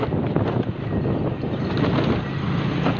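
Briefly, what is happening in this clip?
Wind buffeting the microphone on a moving motorcycle, rising and falling in gusts, with the motorcycle's engine running steadily as a low hum underneath.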